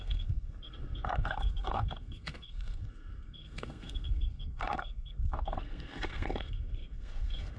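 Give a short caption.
Handheld Geiger counter dosimeter chirping in short high beeps at an irregular, fairly quick rate, each beep a detected particle from uranium-bearing mine-dump rock; the display reads about 0.2 microsieverts per hour. Loose stones knock and clatter several times as samples are handled.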